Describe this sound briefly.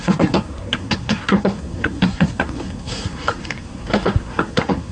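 Wood carving: a carving chisel knocks sharply into a wooden panel in short, irregular clusters of two to four strikes.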